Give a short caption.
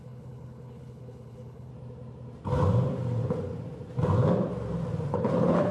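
Chevy Trailblazer SS's LS2 V8 idling through a straight-piped exhaust with the muffler replaced by a 3" pipe.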